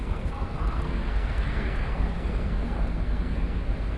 Taipei EXPO Park, Zhongshan District - Walking through the Park
Walking through the Park, Helicopter flight traveling through, Traffic Sound, Binaural recordings, Zoom H4n + Soundman OKM II
Taipei City, Taiwan, 20 January 2014